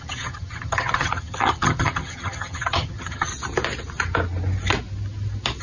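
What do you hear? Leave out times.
Printed cardboard game boards and paper sheets being handled: a series of soft rustles and scrapes as card slides over card.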